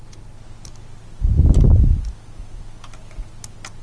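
A few scattered clicks of a computer mouse, with one low, muffled thump about one and a half seconds in, over a faint steady hum.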